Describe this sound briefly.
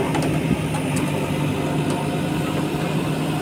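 JCB 3DX backhoe loader's diesel engine running steadily while the backhoe arm digs and lifts mud.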